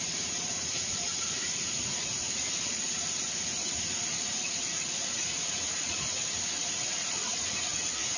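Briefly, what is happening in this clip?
Sawmill band saw running and cutting red sengon wood: a steady loud hiss and whine of the blade through the timber.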